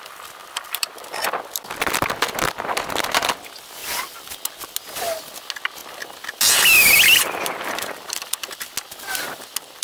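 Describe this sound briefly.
Firewood-stacking work sounds sped up about twenty times: a rapid patter of clicks and knocks from split logs being handled and set in place.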